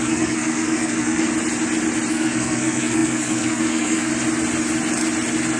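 A steady, unchanging low machine hum, like a household appliance motor running, over a faint hiss.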